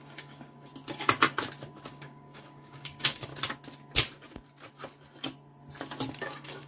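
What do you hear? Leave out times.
Irregular clicks and metallic taps of a screwdriver and screws working on a sheet-metal amplifier lid as it is fitted and screwed down, some in quick clusters. A steady low hum runs underneath.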